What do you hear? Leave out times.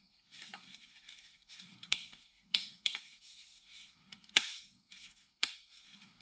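Plastic air box parts and snorkel of a Porsche 987 Cayman clicking and knocking as they are handled and pushed into place: a dozen or so sharp, irregular clicks.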